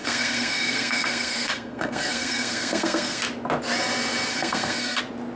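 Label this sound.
cordless drill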